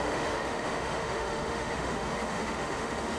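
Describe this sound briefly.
Diesel locomotive and passenger coaches rolling slowly past close by: a steady low engine rumble with regular clicks from the wheels over rail joints.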